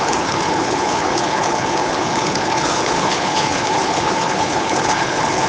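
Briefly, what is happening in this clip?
Samgyeopsal (pork belly slices) sizzling in their fat on a round slotted tabletop grill plate: a steady dense crackle of fine pops. A steady high hum sits underneath.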